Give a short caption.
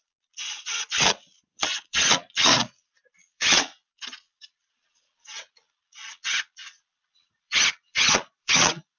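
Hand-tool work on a piece of wooden trim.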